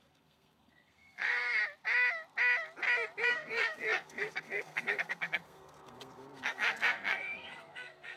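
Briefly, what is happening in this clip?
Goose honking in loud, rapid runs of calls.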